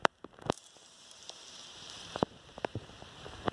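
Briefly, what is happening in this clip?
Outdoor storm noise on a handheld recording: a steady rushing hiss with many irregular sharp taps and clicks, the kind raindrops make striking the microphone. It breaks off abruptly several times where separate clips are joined.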